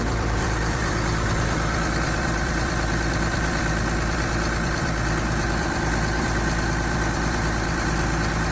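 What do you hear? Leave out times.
Diesel tractor engine cranked and started just after air was bled from its fuel system.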